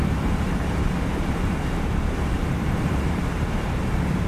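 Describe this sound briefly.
Royal Enfield Hunter 350's single-cylinder engine running steadily at cruising speed, with wind rushing over the microphone.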